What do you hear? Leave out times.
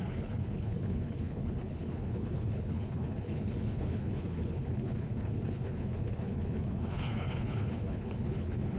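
Steady low rumble of a vehicle driving, engine and road noise heard from inside the cabin.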